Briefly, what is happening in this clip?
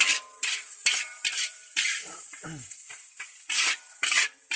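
A metal spatula scraping and clanking against a wok.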